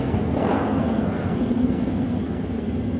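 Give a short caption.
Auto race motorcycles running round the oval, their engines sweeping past one after another over a steady engine noise.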